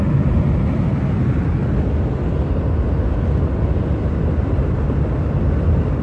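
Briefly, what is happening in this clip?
Steady low rumble of a car driving at highway speed, heard inside the cabin: engine and road noise.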